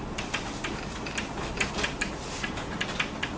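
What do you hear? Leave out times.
Irregular light taps and clicks of writing on a board, over a steady hiss of room noise.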